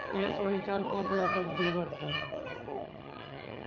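Voices: high-pitched children's chatter mixed with a man talking.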